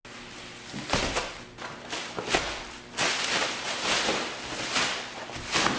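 Thin plastic wrapping crinkling and rustling in a series of irregular bursts as it is pulled and kicked off a folding foam gymnastics mat, with a few dull thuds.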